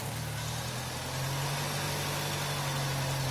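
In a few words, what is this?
car engine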